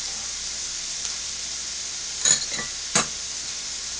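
Beef sirloin sizzling steadily on a hot tabletop griddle, with two short clicks, such as chopsticks against dishes, about two and three seconds in.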